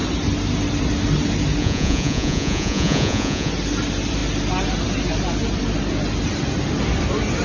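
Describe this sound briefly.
Industrial tunnel parts washer with a wire-mesh conveyor running: a steady, loud machine noise with a low hum.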